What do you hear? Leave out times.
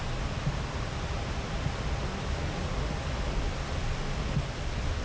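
Steady, even rushing noise while riding an airport escalator: the escalator running, blended with the terminal's air-handling hum.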